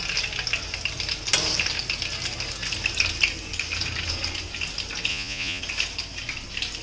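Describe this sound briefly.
Potato fries sizzling and crackling in hot oil in a kadai while a wire-mesh skimmer lifts them out.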